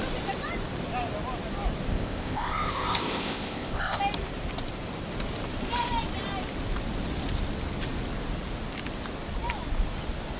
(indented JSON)
{
  "title": "Alofaaga, Samoa - Alofaaga Blowholes",
  "date": "2000-07-26 11:06:00",
  "description": "Blowholes recorded from nearby Minidisc Recorder",
  "latitude": "-13.81",
  "longitude": "-172.53",
  "timezone": "Pacific/Apia"
}